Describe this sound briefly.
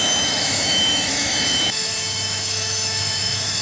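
A cordless handheld car vacuum (AGARO) runs steadily with a rushing suction noise and a high motor whine as it cleans car seats.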